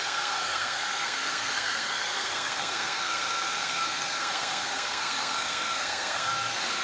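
Small hand-held hair dryer running on its high setting, blowing air over a wet paint wash to dry it between layers: a steady high whine over rushing air. At the very end it is switched off and the whine drops away.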